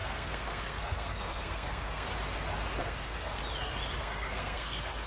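Steady rain-like hiss of an outdoor nature ambience, with small birds chirping: quick runs of high notes about one and a half seconds in and again near the end, and a few short swooping calls between.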